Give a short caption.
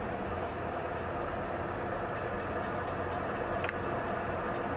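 Enco 14" x 40" engine lathe running, its geared headstock giving a steady mechanical whir, with a few faint clicks along the way.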